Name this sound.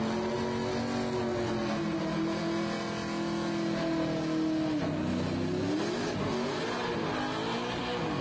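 car engine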